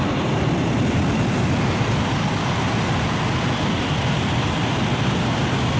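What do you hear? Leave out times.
E5 series shinkansen bullet train running through a station.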